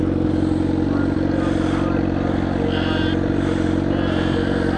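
Kawasaki Ninja ZX-10R's inline-four engine idling steadily, with the rider's straining struggle noises over it as he wrestles the bike into a parking spot.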